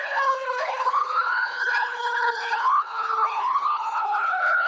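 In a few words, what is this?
siren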